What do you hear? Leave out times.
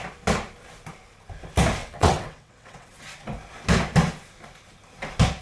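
Boxing gloves smacking punch mitts, sharp slaps landing in quick combinations of two or three punches with short pauses between them.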